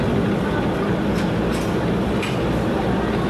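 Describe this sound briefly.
Workshop machinery running: a steady loud mechanical rumble with a low hum, from a rubber-cutting lathe and the machines around it, with a few sharp clicks.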